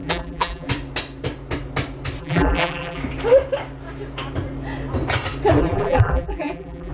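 Drink-making clatter behind a coffee-stand counter: a fast, even run of sharp clicks, about four a second, then a brief hiss about two and a half seconds in and more scattered knocks, over a steady machine hum.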